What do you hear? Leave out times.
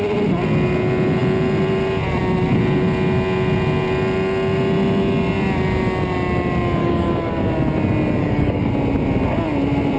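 Onboard sound of a sportbike's engine at speed on a race track. The revs climb steadily.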